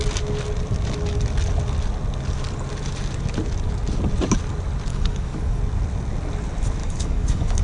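Wind buffeting the microphone in a steady low rumble, with a few light clicks and taps scattered through it.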